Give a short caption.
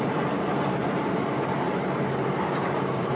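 Semi-truck's diesel engine and road noise at highway cruising speed, a steady drone that holds its pitch throughout.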